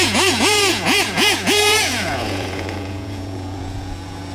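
Nitro RC truck's glow-fuel engine revved in quick throttle blips while being tuned, about six in the first two seconds. It then drops back to a steady idle.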